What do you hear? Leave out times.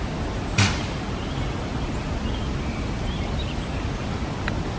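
Woodland ambience: a steady low rumble with scattered faint bird chirps and a few isolated sharp snaps.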